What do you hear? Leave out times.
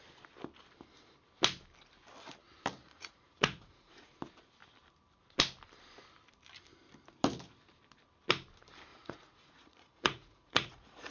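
Antler billet striking the edge of a flint adze blank.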